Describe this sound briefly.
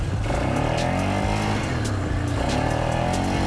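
Polaris quad bike's engine revving up and easing off over and over as it is ridden.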